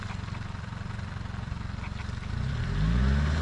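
An off-road SUV's engine running steadily under load on a muddy hill climb. About two and a half seconds in it revs up and grows louder, its pitch climbing and then easing off near the end.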